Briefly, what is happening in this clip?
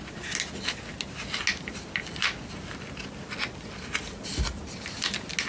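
Scattered small clicks and taps of hard plastic parts knocking together as an RC crawler's transmission is fitted into its chassis.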